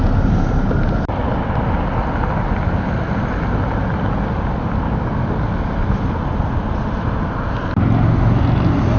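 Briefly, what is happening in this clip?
Wind buffeting the microphone over a low outdoor rumble.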